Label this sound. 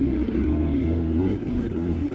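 dirt bike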